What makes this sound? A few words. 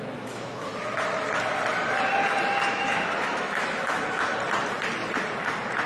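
applause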